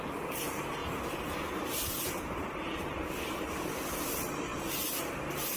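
Steady low rumble of background noise, with a few short hissing swishes about one and a half seconds in and twice near the end.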